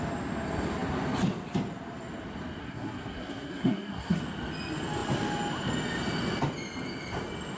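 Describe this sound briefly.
JR East E233 series ten-car electric train pulling into the platform and braking to a stop, its wheels rumbling on the rails.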